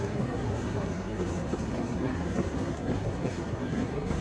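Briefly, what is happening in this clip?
Freight train's steel-wheeled covered hoppers and tank cars rolling past close by: a steady rumble of wheels on rail. Short high-pitched wheel screeches come a few times.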